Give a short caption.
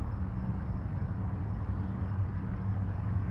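Steady low drone of marine diesel engines, with a faint, high, rapidly pulsing chirr above it.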